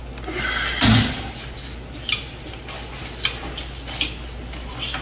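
Pork cuts and metal handled on a stainless steel meat-cutting table: one sharp knock about half a second in, then a few light clicks.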